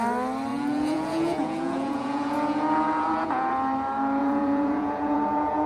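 A Kawasaki ZX-14 and a Suzuki Hayabusa drag bike, both inline-fours, accelerating hard down the drag strip away from the start line. The engine pitch climbs steadily and drops back at each upshift, about three shifts.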